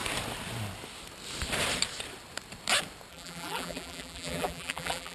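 Zipper on a fabric backpack being worked, with several short rasps and fabric rustling as the bag is handled; the sharpest rasp comes about two and a half seconds in.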